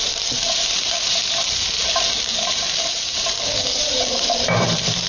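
Capsicum, onion and tomato chunks sizzling in a little oil in a nonstick frying pan as they are stir-fried with a silicone spatula: a steady frying hiss with soft scraping, and one louder knock about four and a half seconds in.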